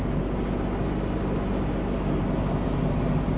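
Semi truck's diesel engine running steadily with road noise, heard inside the cab as the truck drives slowly; a low, even drone.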